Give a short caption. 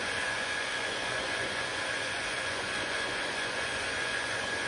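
Panasonic hair dryer blowing steadily as hair is dried, a steady rushing of air.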